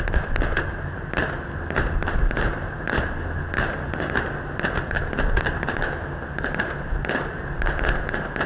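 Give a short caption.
Aerial fireworks going off.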